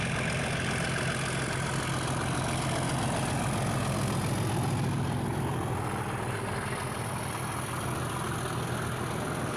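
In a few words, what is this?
diesel locomotive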